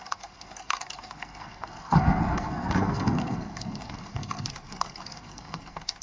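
Raindrops splattering on a window and its ledge: sharp, irregular ticks over a steady hiss of rain. About two seconds in, a sudden low rumble starts and dies away over the next few seconds.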